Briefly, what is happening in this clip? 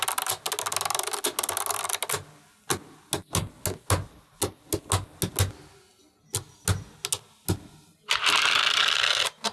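Small magnetic balls clicking and snapping together as they are set in place one by one: a quick, irregular run of sharp clicks.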